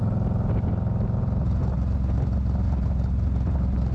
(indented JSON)
{
  "title": "The Circuit Office, Oliver's Mount, Olivers Mount, Scarborough, UK - a lap of oliver's mount ...",
  "date": "2022-08-12 14:45:00",
  "description": "a lap of oliver's mount ... on a yamaha xvs 950 evening star ... go pro mounted on sissy bar ... re-recorded from mp4 track ...",
  "latitude": "54.26",
  "longitude": "-0.41",
  "altitude": "95",
  "timezone": "Europe/London"
}